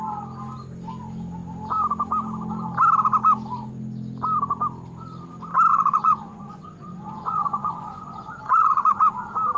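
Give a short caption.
Zebra dove cooing.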